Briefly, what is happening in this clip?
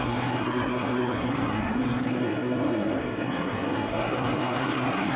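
Engines of track-day cars running at speed.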